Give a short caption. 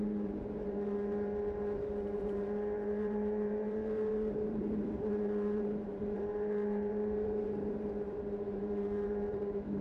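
Honda CBR600RR's inline-four engine through an aftermarket Leo Vince exhaust under way, holding mostly steady revs.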